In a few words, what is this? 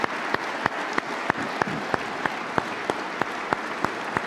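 applause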